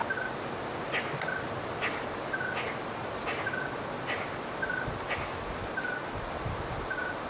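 Outdoor wildlife sound: a short high chirp repeated about once a second over a faint steady high hum, with a single click about a second in and some low rumble near the end.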